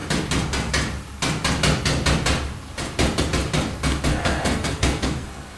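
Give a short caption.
Short-bristled stippling brush tapped against a stretched canvas on an easel, dabbing in tree foliage.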